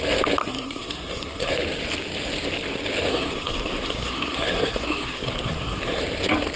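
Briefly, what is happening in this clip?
Mountain bike rolling over a dirt and sand trail: tyres running on the dirt with many sharp clicks and rattles from the bike over bumps.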